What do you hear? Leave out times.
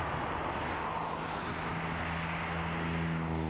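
Canadair CRJ-900ER's two rear-mounted General Electric CF34-8C5 turbofans at takeoff thrust: a loud, steady jet roar with a high whine through the takeoff roll and liftoff.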